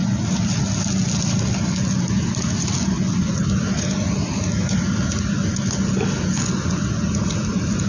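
Small clicks and scrapes of loose stones being handled and knocked together, over a steady low hum.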